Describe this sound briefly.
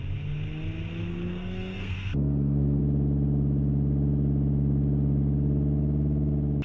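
Nissan 350Z's 3.5-litre V6 driving hard, heard from a camera on the car's flank: the engine pitch climbs and falls as it revs through the gears, with stretches held at steady high revs. The sound changes abruptly several times where clips are cut together.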